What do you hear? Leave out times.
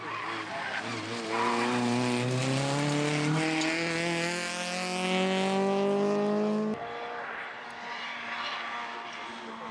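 Rally car engines at full throttle on a special stage, one car after another: each climbs in pitch through the revs and drops back sharply at every gear change.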